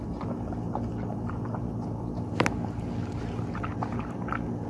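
Husky-schnauzer mix dog chewing and smacking its lips over watermelon, with scattered small wet mouth clicks and one sharp click a little past halfway.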